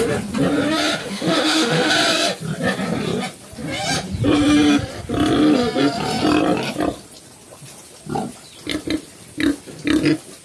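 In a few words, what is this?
pig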